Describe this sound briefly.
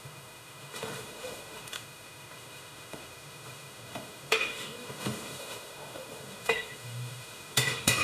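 Metal ladle stirring and scraping chicken pieces cooking in masala in a metal pot, over a low sizzle, with frequent clinks of the ladle against the pot.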